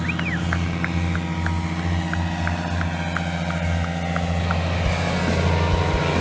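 Paramotor engine and propeller running steadily at climb power as the pilot climbs out, growing a little louder about four and a half seconds in.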